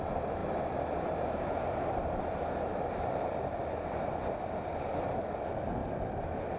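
Motorcycle riding at a steady speed, its engine running under a steady rush of wind over the microphone.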